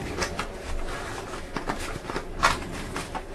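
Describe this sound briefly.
Light plastic clicks and rattles of an Oregon face shield being handled as its mesh visor and yellow brim are fitted onto the headband pivot.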